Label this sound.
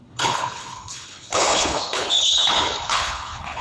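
badminton racket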